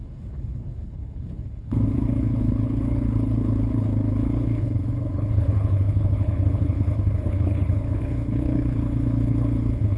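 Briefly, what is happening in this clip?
Yamaha TW200's single-cylinder four-stroke engine running steadily as the motorcycle rides a dirt trail.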